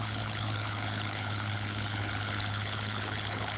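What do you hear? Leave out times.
Tractor engine idling steadily.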